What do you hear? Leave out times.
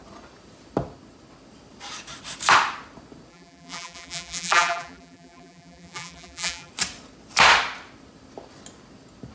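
Kitchen knife cutting raw potatoes into fries on a white cutting board.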